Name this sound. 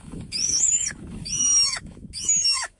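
bird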